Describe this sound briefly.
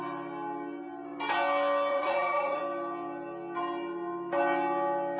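The four largest bronze bells of a seven-bell Crespi peal from 1753, tuned D-flat, F, A-flat and the octave D-flat, swung full circle by hand.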